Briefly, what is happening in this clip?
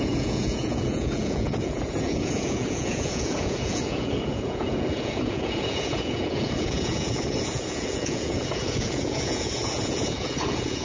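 British Rail Class 08 diesel shunter running slowly past with its English Electric diesel engine rumbling, hauling a rake of goods vans whose wheels run over the rails. A steady, continuous rumble with no break.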